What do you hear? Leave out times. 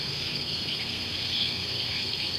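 Evening insect chorus: a steady high-pitched trill.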